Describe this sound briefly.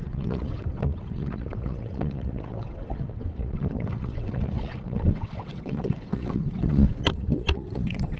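Wind buffeting the microphone and choppy water slapping against a plastic pedal kayak's hull as it moves over open sea, with scattered sharp clicks and knocks.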